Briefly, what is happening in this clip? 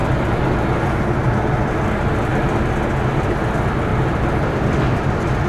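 Ferry's engines and on-board machinery running with a steady low drone while the ship lies at the berth.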